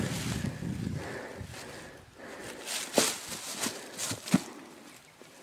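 Dry fallen leaves rustling and crunching underfoot and under a dead deer as it is heaved up by its legs. A few short knocks come in the second half.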